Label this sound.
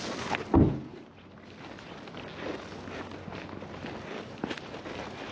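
car door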